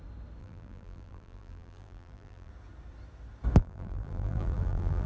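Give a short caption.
Low rumble of a coach's engine and tyres heard from inside the cab while driving at speed.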